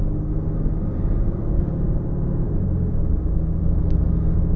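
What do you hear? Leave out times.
The Cummins ISC straight-six diesel of a 2002 Blue Bird CS bus, heard from inside the passenger cabin as it runs. Its note steps up and down several times, with a few sharp clicks and rattles.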